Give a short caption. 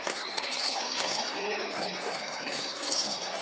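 Basketball game sounds: sneakers squeaking sharply and often on a hardwood gym floor as players run the court, with players calling out and the odd ball bounce.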